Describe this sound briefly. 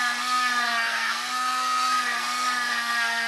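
Oscillating cast saw with vacuum dust extraction, cutting through a fiberglass arm cast. A steady high motor whine that dips briefly in pitch a few times as the blade presses into the cast.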